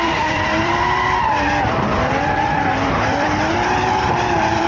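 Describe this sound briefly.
Toyota Chaser JZX100's turbocharged JZ straight-six engine during a drift run.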